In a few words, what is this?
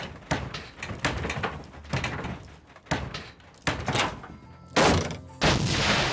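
explosion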